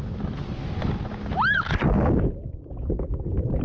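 Wind and spray rushing past a towed banana boat, a brief shout, then a loud splash about two seconds in as the riders are thrown into the sea. The sound then turns muffled and bubbling as the action camera goes underwater.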